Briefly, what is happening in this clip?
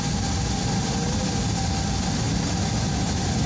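Steady cabin noise of an Airbus A321 on approach: engine and airflow noise heard inside the cabin.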